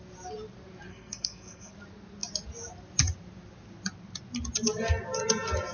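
Keystrokes on a computer keyboard. There are quiet, scattered single taps, then a quicker run of them toward the end.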